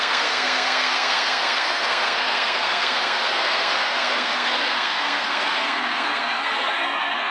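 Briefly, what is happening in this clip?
Monster truck engines running loud and steady across the arena, with crowd voices mixed in.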